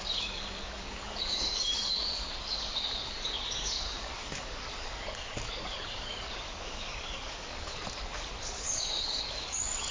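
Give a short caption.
Birds chirping in short, scattered bursts over a steady background hiss.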